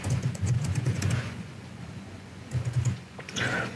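Typing on a computer keyboard: a quick run of keystrokes, a pause of about a second in the middle, then a few more keystrokes near the end.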